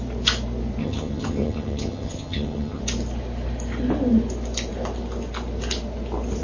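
A Nigerian Dwarf goat kid sucking and smacking at a baby-bottle nipple, heard as faint, irregular wet clicks.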